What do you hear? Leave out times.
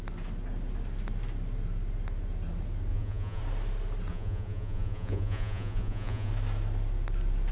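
Zremb elevator car travelling between floors: a steady low hum and rumble from the lift's drive, with scattered clicks and ticks.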